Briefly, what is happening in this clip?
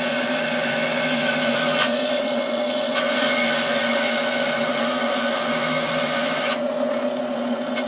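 Bridgeport vertical milling machine running.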